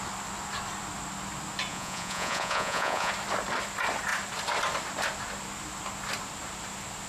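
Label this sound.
building framing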